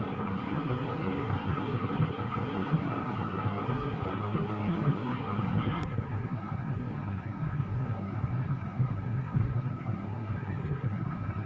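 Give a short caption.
Amphibious excavator's diesel engine running steadily, a low rumble with a few steady whining tones above it, as it works at recovering a dump truck stuck in mud.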